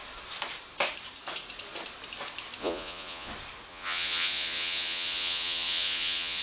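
An aerosol spray can hissing steadily for about three seconds, starting a little past halfway, as it is sprayed onto the piston top in a motorcycle's open cylinder. Before it, a few light clicks and knocks.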